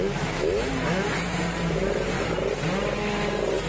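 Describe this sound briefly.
Several two-stroke underbone racing motorcycles on racing exhausts, revving together in overlapping blips, their engine notes rising and falling.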